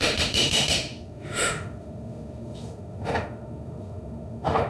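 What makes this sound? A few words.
plastic bowl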